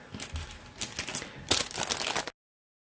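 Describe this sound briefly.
Card and packaging being handled.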